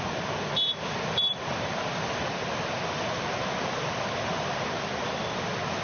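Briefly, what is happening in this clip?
Floodwater of the monsoon-swollen Arpa River rushing and churning: a steady, even noise of turbulent water.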